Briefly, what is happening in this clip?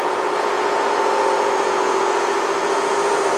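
Model 5T rotating outdoor warning siren sounding its test signal: a loud, steady chord of two tones, drifting slightly lower in pitch.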